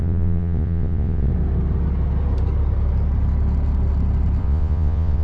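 Semi truck's diesel engine running steadily while parked, a deep, even drone heard from inside the cab.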